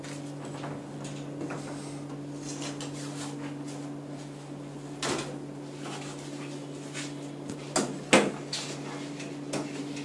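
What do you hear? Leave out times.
Metal tubes and plastic fittings of a Baybee Cradle D03 frame clinking and knocking as it is handled and fitted together, in scattered sharp clicks, over a steady low hum.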